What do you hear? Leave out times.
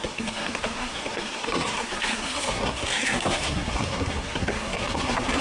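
Hardtail mountain bike riding a loose, rocky dirt trail: a continuous crunch of tyres on gravel and rock, with many small clicks and rattles from the bike.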